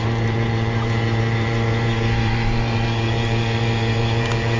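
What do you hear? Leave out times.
Small two-stage electric vacuum pump running steadily with a humming note, evacuating refrigerant recovery tanks through manifold hoses.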